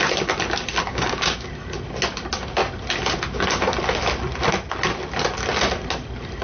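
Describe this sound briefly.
Plastic snack bag crinkling and rustling as a hand rummages inside it.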